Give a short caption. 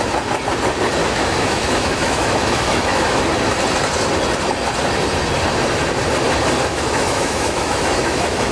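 Freight cars rolling past at speed: a steady rumble of steel wheels on rail with clickety-clack over the rail joints.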